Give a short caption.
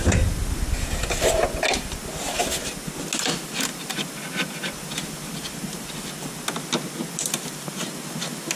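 Scattered clicks, ticks and rubs of plastic dash trim and wiring connectors being handled, pried with a screwdriver and unplugged, with a few dull thumps.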